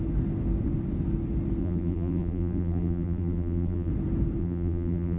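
Steady cabin noise inside a Ryanair Boeing 737-800 on its approach: a dense low rumble of jet engines and airflow with a steady hum held throughout.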